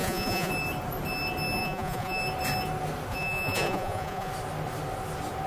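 Elevator car running: a steady low rumble with a faint constant hum, and a few sharp clicks along the way.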